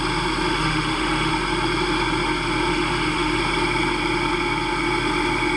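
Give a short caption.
Hobby CNC lathe spindle running at 2500 RPM while a carbide insert takes a spring pass along an aluminum bar.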